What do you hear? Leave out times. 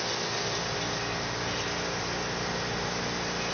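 Bench grinder running with a wire wheel, a rectangular steel tube pressed against the spinning wires: a steady motor hum under a scratching hiss as the wire brush scrubs the steel clean for brazing.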